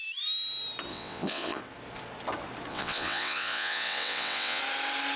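A miter saw's motor spinning up about three seconds in, its whine rising in pitch and then running steady, with the blade not yet in the maple. Before it, a tool's whine dies away in the first second and a few sharp clicks follow.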